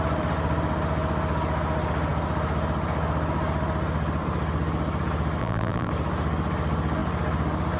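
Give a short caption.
Wheel Horse riding lawn tractor's engine running steadily, freshly revived after sitting out for two years and running well without any carburettor cleaning.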